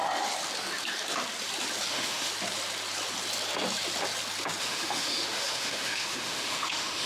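Slices of pork sizzling on a wire grill grate: a steady hiss with scattered sharp pops and crackles. A short, louder noise comes right at the start.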